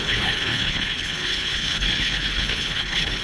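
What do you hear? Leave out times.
Motorcycle on the move: steady engine and road noise under a constant rush of wind, with no let-up.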